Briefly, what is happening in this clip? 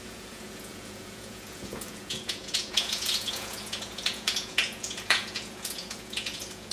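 Egg-battered potato cakes frying in hot oil.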